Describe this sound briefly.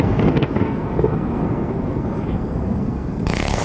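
A 30 mm consumer fireworks compound cake firing rapid salvos.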